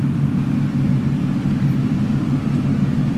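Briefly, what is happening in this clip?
Claas Dominator 108 combine harvester running steadily while harvesting wheat: an even, low diesel drone with no change in speed.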